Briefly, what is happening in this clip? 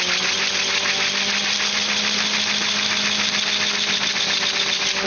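A car doing a burnout: the engine is held at high revs while a spinning rear tyre squeals on concrete.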